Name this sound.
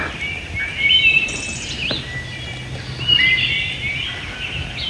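songbird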